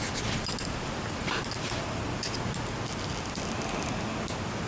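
Light irregular metallic clicks and a short scrape from a thin steel tool working inside a brass lock plug while the plug is being gutted of its pins.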